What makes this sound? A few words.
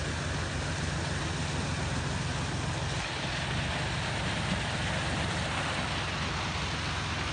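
boat engine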